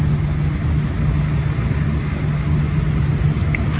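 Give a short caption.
Steady low mechanical rumble, like an engine or machinery running nearby.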